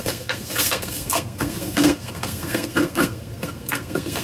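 Packaged supplies being handled: faint, irregular rustles and clicks of plastic wrapping, with one louder clack about halfway through.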